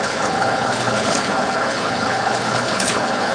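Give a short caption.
Commercial popcorn maker running, its motor humming steadily while a paddle tumbles coated popcorn around the stainless steel bowl, giving an irregular patter and ticking against the metal.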